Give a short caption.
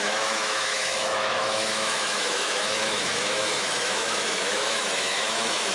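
Small two-stroke gas engine of a quarter-scale RC truck running as it drives, its pitch rising and falling with the throttle and holding steady for stretches.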